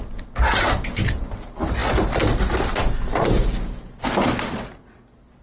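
Cardboard trading-card hobby boxes being handled by hand: a run of short scrapes, rustles and light taps as the boxes are slid about and set down on a table mat.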